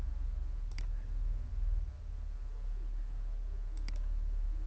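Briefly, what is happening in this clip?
Computer mouse clicks: a few sharp, separate clicks and one quick double click, over a steady low electrical hum.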